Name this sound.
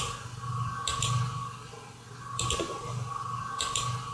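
computer mouse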